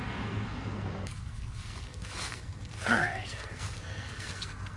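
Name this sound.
footsteps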